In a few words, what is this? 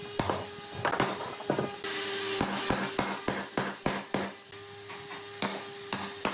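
knocking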